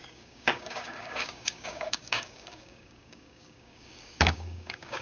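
Hard plastic camera housing and wall-mount bracket being handled: scattered clicks and light clatter, with one louder knock and thud about four and a half seconds in.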